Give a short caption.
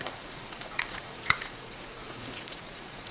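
A cat chewing and crunching a mouse it has caught: irregular small clicks and crunches.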